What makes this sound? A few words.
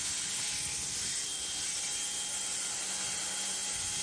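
pressure washer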